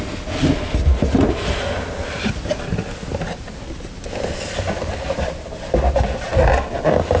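Packaging being handled and opened by hand: soft rubbing and scraping, with a cluster of louder handling noises near the end.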